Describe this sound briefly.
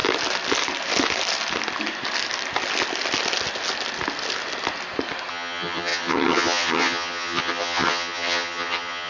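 A bag crinkling as it is handled.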